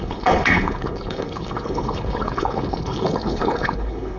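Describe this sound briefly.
Wet liquid sounds from a pot of taro and chickpea stew.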